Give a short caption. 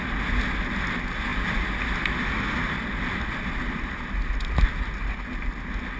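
Mountain bike running fast down a loose gravel track: a steady rush of wind on the action camera's microphone, with the tyres on the stones and the bike rattling and knocking over bumps.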